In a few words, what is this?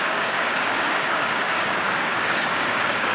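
river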